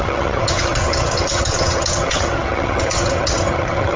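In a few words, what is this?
keyboard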